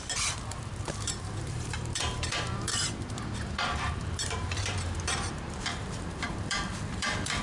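Metal spatulas scraping and clacking on a hot flat-top griddle, chopping and lifting stacked batter egg pancakes, in irregular sharp strikes over a light frying sizzle.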